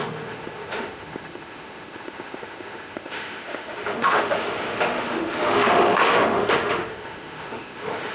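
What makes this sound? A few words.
elevator door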